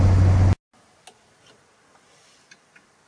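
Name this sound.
indicator flasher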